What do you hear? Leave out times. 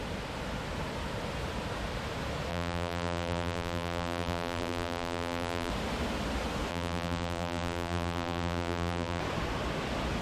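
Mountain stream rushing over boulders.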